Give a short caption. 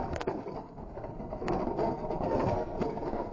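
Bicycle rolling over rough, cracked asphalt: a steady rumble and rattle with many scattered sharp clicks and knocks.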